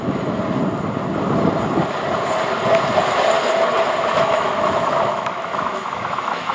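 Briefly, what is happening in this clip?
ČD Cargo class 230 'laminátka' AC electric locomotive running light past at close range. Wheels and rails clatter rhythmically over the rail joints.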